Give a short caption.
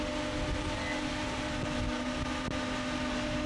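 John Deere 310X battery-electric backhoe loader running under load: a steady hum of its electric drive and hydraulics, holding a few even tones, with some low thuds.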